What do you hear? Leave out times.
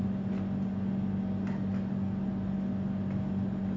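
A steady low mechanical hum, with a few scattered clinks and knocks as metal frame-pool poles are handled and fitted.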